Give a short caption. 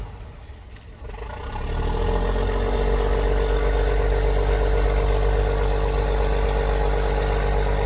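The engines of a three-engine barge running steadily while it goes astern.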